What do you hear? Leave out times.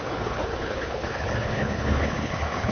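Chip-tuned Fiat Ducato X290 2.3 Multijet diesel engine running on a chassis dynamometer, with steady engine and roller noise.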